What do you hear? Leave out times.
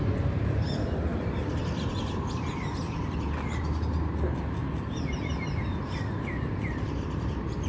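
Small birds chirping and twittering in short, scattered calls over the steady noise of road traffic.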